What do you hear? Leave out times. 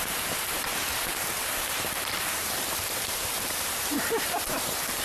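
Steady rain falling, a continuous hiss with scattered sharper drop ticks.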